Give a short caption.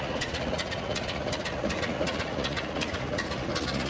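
Heritage British diesel locomotives running and moving slowly: a Class 27, a Class 20 and the Class 45 'Peak' D123 in turn, their diesel engines running steadily. The sound changes abruptly several times as one locomotive gives way to the next.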